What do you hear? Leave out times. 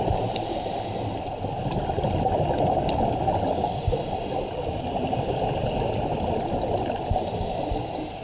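Muffled underwater sound of scuba divers breathing through their regulators.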